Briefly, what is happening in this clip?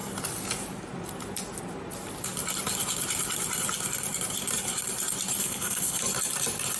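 Wire balloon whisk beating butter, sugar and eggs by hand in a glass bowl.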